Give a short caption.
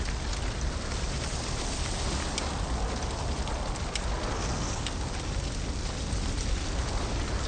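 A large bonfire burning: a steady rush with a deep rumble, scattered sharp crackles and pops, and a few brief swells.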